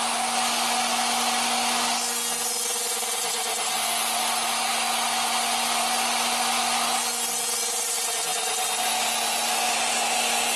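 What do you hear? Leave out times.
Router on a home-built CNC mill running steadily while its half-inch bit cuts the deck of a foam surfboard blank.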